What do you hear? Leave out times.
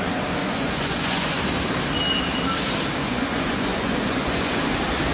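New York City subway train pulling out of the station.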